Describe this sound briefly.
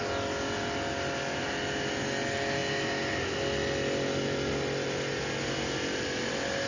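Pressure washer running steadily, its pump motor humming under the hiss of a high-pressure water jet spraying wet concrete.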